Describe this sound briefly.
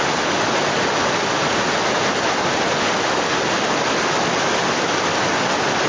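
River water rushing over a low line of rocks in small rapids, a steady, unbroken rush of flowing water.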